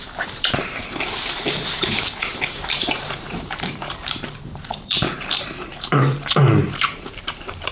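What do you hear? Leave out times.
Close-miked chewing of a forkful of döner shawarma, with many short sharp clicks from the mouth and teeth and a couple of brief hums.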